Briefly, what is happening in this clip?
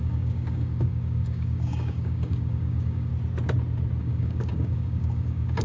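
Steady low hum throughout, with scattered sharp metallic clicks and knocks from a screwdriver and hands working the clamp of the heater's vent-flap control cable.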